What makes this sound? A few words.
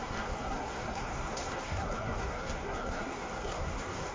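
voice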